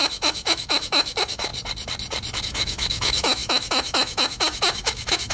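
Steel tip of a multi-tool can opener scraped rapidly back and forth on a Spyderco Sharpmaker ceramic stone, about four strokes a second, each with a high squeal: a god-awful sound. The tip is being reprofiled on the stone's back side to make it pointier. The scraping stops shortly before the end.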